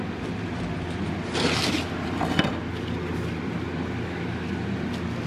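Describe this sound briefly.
A steady mechanical hum.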